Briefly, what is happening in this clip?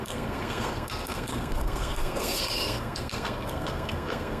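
Close-up eating sounds of mala tang: chewing and biting with scattered short clicks.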